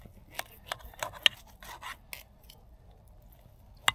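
Knife and fork cutting a grilled steak on a metal plate: a run of short scrapes and clicks as the blade saws through the meat and catches the plate, then a quiet stretch and one sharper click near the end.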